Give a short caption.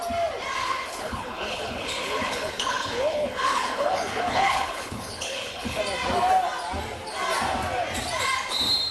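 Basketball being dribbled on a hardwood gym floor, with players' and spectators' voices echoing through a large gym.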